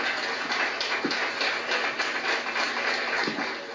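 Audience applauding, a dense, steady patter of many hands clapping that cuts off abruptly at the very end.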